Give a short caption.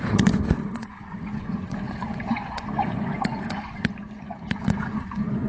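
Muffled underwater noise picked up by a submerged camera: water churning and gurgling in an uneven low rumble, with irregular clicks and knocks throughout.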